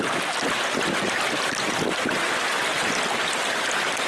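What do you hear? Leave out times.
Steady rush of fast-flowing river water.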